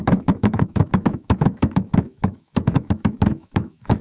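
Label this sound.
knocking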